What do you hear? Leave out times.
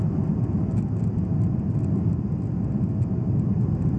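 Jet airliner's engines at takeoff thrust, heard inside the cabin: a loud, steady low roar through liftoff and the climb-out, with a faint steady whine above it.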